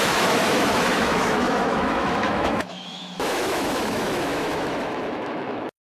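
Loud, dense rumbling noise with a brief drop about three seconds in, cutting off abruptly near the end.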